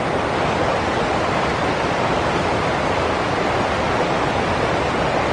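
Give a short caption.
River water rushing and splashing over rocks in a small cascade of rapids, a steady, unbroken rushing.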